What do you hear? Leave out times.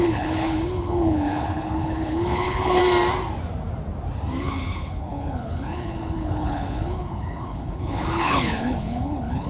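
FPV racing quadcopter's electric motors whining, the pitch wavering up and down with the throttle as it flies the course, and growing louder several times as it passes close. The throttle is capped at 60%.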